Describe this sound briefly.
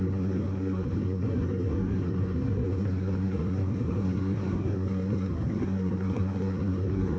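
Jump plane's engine and propeller running as a steady, loud drone heard from inside the cabin, with a strong low hum and no change in pitch.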